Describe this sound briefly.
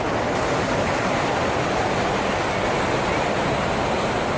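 Steady rush of the Hogenakkal waterfalls and the churning whitewater of the Kaveri river below them, heard close up at water level.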